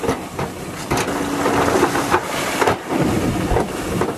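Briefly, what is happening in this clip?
Heavy diesel engines of 18-ton dump trucks running while rock loads are tipped, stones clattering and sliding off the beds in many short knocks. A deep rumble swells.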